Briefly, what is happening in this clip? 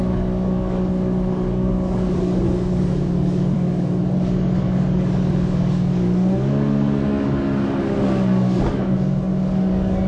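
Jet ski engine running steadily at speed.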